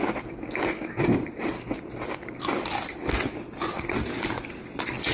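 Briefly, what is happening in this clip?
Close-up crunching and chewing of a ridged potato chip (Ruffles All Dressed) in the mouth.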